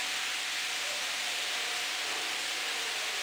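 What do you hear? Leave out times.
Zitai 420-ton aluminium high-pressure die casting machine running through its cycle: a steady mechanical hiss and hum from the hydraulics, with a few brief dips and swells in level.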